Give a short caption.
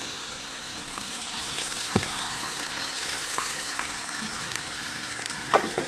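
Snakehead fish frying in a wok.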